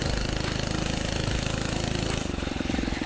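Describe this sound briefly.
A Phatmoto Rover motorized bicycle's 79cc four-stroke engine runs under load while being ridden, its pitch rising and falling with the throttle.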